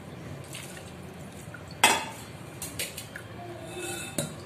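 Stainless-steel mesh strainer knocking against the steel bowl beneath it as it is handled: one sharp clink about two seconds in, then a few fainter taps.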